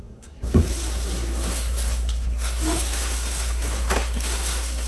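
Room tone with a steady low hum that starts suddenly just under a second in, marked by a single knock, then a few faint clicks and brief faint tones over the hum.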